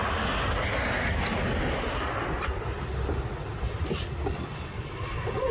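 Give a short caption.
Road traffic passing.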